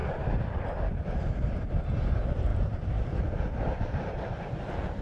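Jet noise from four BAE Hawk Mk.51A trainers flying past in formation, their Adour turbofans making a loud, steady sound, with wind buffeting the microphone.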